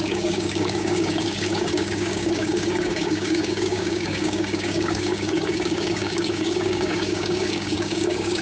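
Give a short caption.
Water running steadily and splashing into a goldfish tank, like a filter or pump outflow falling onto the surface.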